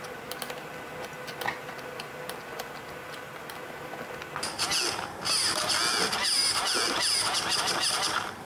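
RC car servos whining in several short bursts, the pitch gliding up and down, as the steering and throttle servos are worked from the radio transmitter during setup. Before that, a few faint clicks from handling the throttle linkage.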